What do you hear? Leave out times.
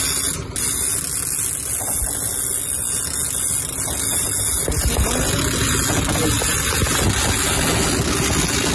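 Fishing reels being cranked while fish pull against the bent rods, under a steady hiss.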